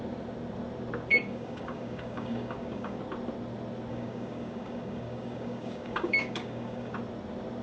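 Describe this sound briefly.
GE range oven control panel beeping as its touch-pad buttons are pressed to set the bake temperature and timer.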